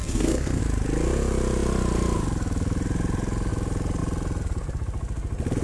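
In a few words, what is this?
motorcycle engine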